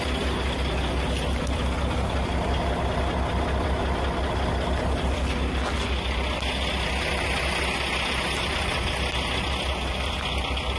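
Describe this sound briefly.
A semi truck's diesel engine idling steadily, a low rumble.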